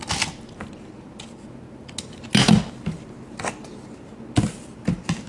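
Paper and cardstock being handled and set down on a tabletop: a few scattered short taps and rustles, the loudest a quick pair about two and a half seconds in and a few more near the end.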